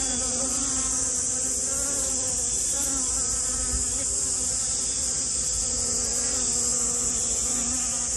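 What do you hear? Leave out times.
Honeybee buzzing as it forages among flowers: a low hum that wavers in pitch and comes and goes, over a steady high-pitched insect chorus.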